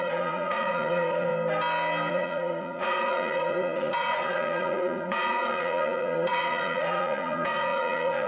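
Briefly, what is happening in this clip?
Three swinging church bells ringing together in full peal (volée).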